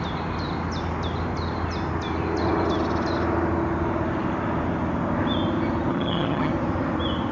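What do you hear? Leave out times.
Outdoor ambience of a steady low rumble of distant traffic, with small birds chirping in short clusters.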